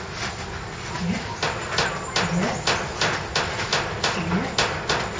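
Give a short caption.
Steady high-pitched insect drone of crickets or cicadas.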